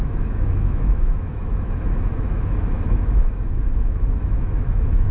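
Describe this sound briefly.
Car driving on a road: a steady low rumble of tyre, road and engine noise.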